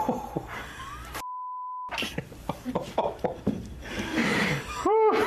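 A censor bleep, a steady beep tone of about two-thirds of a second, blanks out a word about one and a half seconds in. Around it are short clicks, gasps and exclamations, with a drawn-out exclamation rising and falling in pitch near the end.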